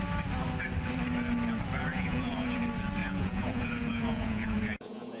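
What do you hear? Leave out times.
Racing car engines running at high revs, their pitch stepping up and down with gear changes.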